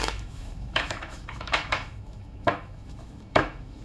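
A deck of oracle cards being shuffled by hand: a series of about five short papery riffles and flicks of the cards.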